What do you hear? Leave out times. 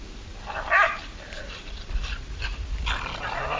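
Carolina dogs barking and yipping in play while wrestling.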